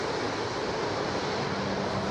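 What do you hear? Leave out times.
Boeing 747-400's four jet engines on a low landing approach, a loud steady rush of engine noise with high whines that slowly fall in pitch as the airliner passes over and descends to the runway.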